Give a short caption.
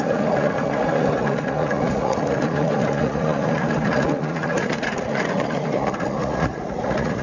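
5-inch gauge ride-on Whitcomb model locomotive running along garden-railway track: a steady mechanical running noise with a drive hum that shifts in pitch now and then, and scattered clicks from the wheels on the rails.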